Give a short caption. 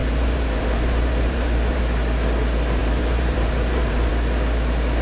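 Steady background hiss with a strong, constant low hum and no other sound of note, the noise floor of a recording microphone.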